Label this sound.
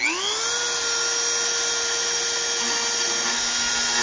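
rotary tool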